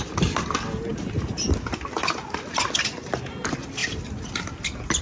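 Pickleball rally: paddles striking the hollow plastic ball in a quick exchange of sharp pops at uneven intervals, with one of the loudest hits near the end.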